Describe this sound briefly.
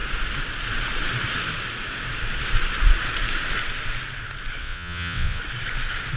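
Rushing roar of flood-swollen whitewater rapids around a kayak, with splashing and irregular low thumps.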